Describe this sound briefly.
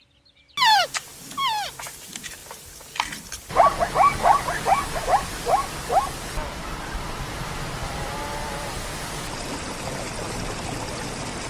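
Animal calls in several edited clips.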